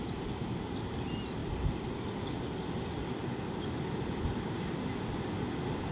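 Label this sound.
bird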